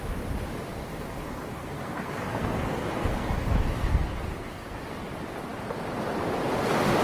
sound of the waves, In the beach
Zoom H2n MS +XY